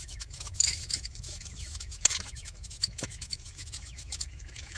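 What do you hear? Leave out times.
Aerosol spray can of self-etching primer spraying in several short hissing bursts over a steady low hum.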